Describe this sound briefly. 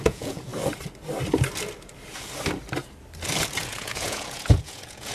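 Thin plastic bags crinkling and rustling as they are handled and pulled from a cardboard box.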